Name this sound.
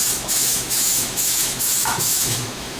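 spray gun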